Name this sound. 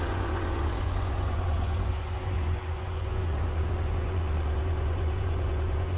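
tractor engine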